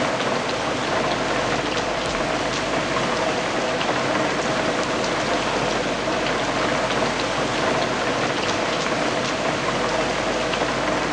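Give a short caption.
Rain falling through a broken roof and dripping into standing water on a flooded floor: a steady hiss of falling water with many scattered drip ticks, over a faint steady tone.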